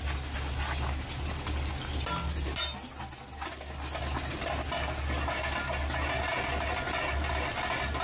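A spoon stirring thick semolina halwa in a metal kadai, then a steel plate set on as a lid with two sharp metallic clicks about two to two and a half seconds in. After that the halwa bubbles and sizzles steadily in its ghee under the lid.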